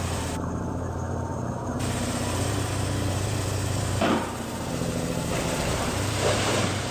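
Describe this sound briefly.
CAT 330D hydraulic excavator's diesel engine running, its pitch and load shifting as the machine works with a demolition attachment, with a faint wavering whine over it. Sharp cracks and crashes of breaking masonry and falling debris come through.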